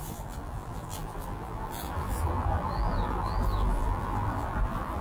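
Loose potting soil rustling and scraping as it is worked by hand in a plastic cup, with a couple of faint clicks about two seconds in and two short high chirps about three seconds in.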